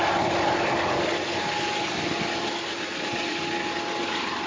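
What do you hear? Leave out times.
Union Pacific freight train of covered hopper cars passing at speed, the cars rumbling and the wheels clattering over the rails.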